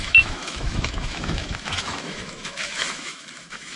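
Handling noise of sacking being wrapped and tied with string around a chimney-sweeping weight on wooden floorboards: rustling and scattered light knocks, with one sharp, short high-pitched click about half a second in.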